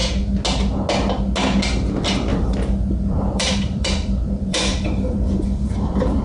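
A long-shafted screwdriver snugging the bolts on a metal quilting-frame leg: a string of sharp metallic clicks, about two a second, with a short pause near the middle. A faint steady hum runs underneath.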